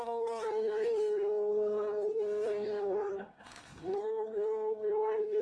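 A person's voice drawing out one long steady 'oooh' for about four seconds, breaking off briefly, then holding the same note again for about two seconds, a drawn-out cry of delight.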